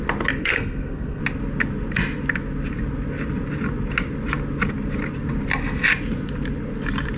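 Small irregular clicks and taps of a plastic battery charger case being handled and worked on with a small screwdriver, a couple of them sharper about a second and one and a half seconds in.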